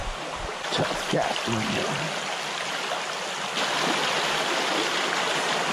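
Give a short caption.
Shallow creek running over rocky riffles.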